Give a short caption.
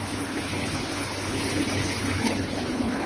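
Heavy-duty wheat cleaning and grinding machine running steadily.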